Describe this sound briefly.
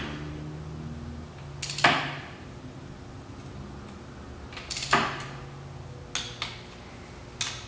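Torque wrench ratcheting in short strokes at irregular intervals as the Polaris Sportsman 500 engine's bolts are tightened in a crossways pattern to 11 foot-pounds, the first stage of a torque-and-angle sequence.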